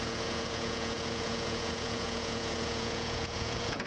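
Cat compact track loader's diesel engine running steadily, with its hydraulic BP118C pickup broom spinning: a constant mechanical drone with a steady hum. A brief clatter comes near the end.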